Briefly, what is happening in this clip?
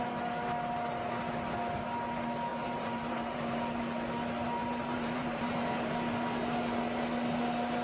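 Heavy harvest machinery running steadily.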